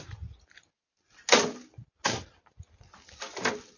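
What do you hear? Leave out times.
Shovel digging into a pile of sandy, stony soil and tipping the loads into a wheelbarrow.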